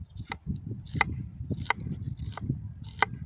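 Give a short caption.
Knife chopping on a cutting board.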